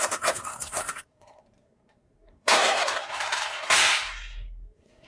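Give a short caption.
Hand wire brush scrubbing rust and caked dirt off a small rusty metal part: a rapid scratching of many short strokes, with three louder stretches of fast, continuous scrubbing.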